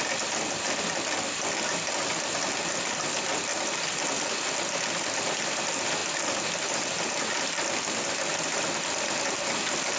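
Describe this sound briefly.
Heavy rain pouring steadily: a dense, even hiss that does not let up.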